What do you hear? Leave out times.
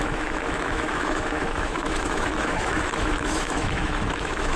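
Hardtail e-mountain bike riding along a forest trail: a steady rush of tyres rolling over dirt.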